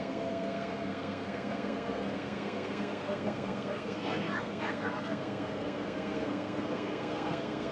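Open-air safari tram running at a steady pace, giving a constant motor hum with a few steady tones under it.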